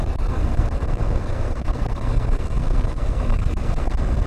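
Motorcycle riding at about 45 km/h in third gear: steady engine running under a constant rush of wind on the microphone, heaviest in a low rumble.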